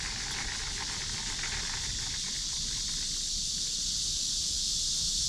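Insects droning in a steady high-pitched chorus, growing slowly louder.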